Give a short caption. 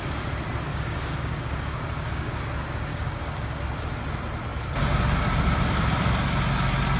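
Diesel switcher locomotives idling with a steady low engine drone.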